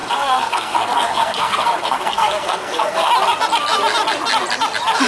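A flock of flamingos honking, many calls overlapping at once.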